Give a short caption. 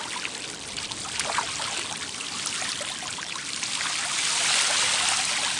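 Water splashing and fizzing at the sea surface as trevally chase a dense school of baitfish, rising and falling in swells with a few sharper splashes.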